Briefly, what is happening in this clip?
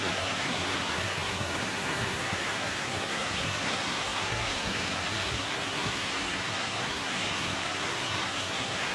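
Small stepped waterfall cascading over rocks: a steady, even rush of falling water.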